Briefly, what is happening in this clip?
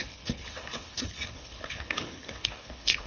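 Close-miked chewing and biting of marshmallow-filled s'mores cookies, with irregular sharp crunches and clicks.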